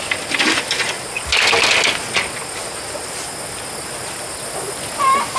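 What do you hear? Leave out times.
Chickens clucking.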